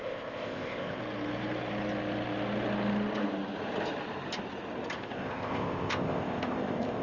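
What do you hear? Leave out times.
International Harvester farm tractor engine running steadily as it pulls a loaded silage dump trailer.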